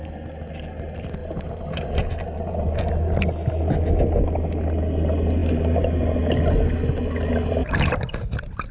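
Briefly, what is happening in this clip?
Underwater sound picked up by a diving camera: a steady low drone of a boat motor carried through the water, with bubbling and gurgling.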